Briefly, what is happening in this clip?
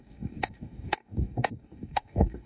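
Conch shell struck again and again with a metal tool to open it.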